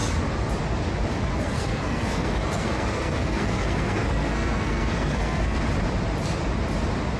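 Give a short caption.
Hurricane wind howling steadily against a house, with frequent sharp knocks and rattles from the building being buffeted.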